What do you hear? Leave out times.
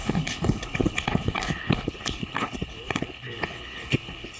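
Quick, irregular footsteps of people running on a concrete walkway.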